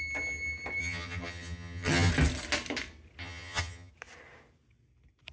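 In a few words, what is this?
fire alarm panel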